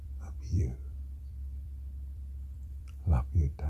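Soft, whispered speech fragments, a short one about a second in and a few more near the end, over a steady low hum.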